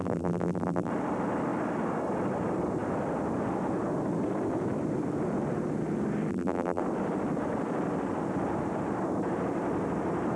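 Aircraft engine noise: a steady, dense rumble with no distinct bangs or shots.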